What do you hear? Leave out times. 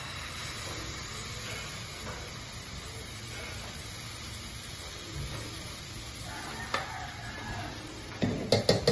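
Ube pancake batter sizzling steadily in a nonstick frying pan.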